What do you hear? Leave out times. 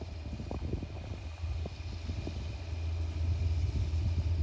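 Diesel engines of heavy construction machinery running with a steady low drone.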